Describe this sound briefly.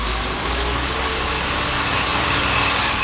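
Heavy truck engine idling steadily, a constant low rumble.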